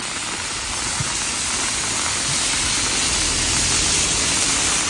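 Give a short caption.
Heavy rain pouring steadily on a wet street.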